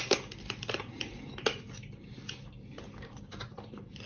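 Scattered small clicks and crinkles of a thin plastic dip pot being squeezed and handled over a cardboard pizza box, with a few louder clicks in the first two seconds and fainter ones after.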